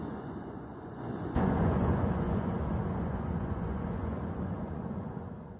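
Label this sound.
balloon burner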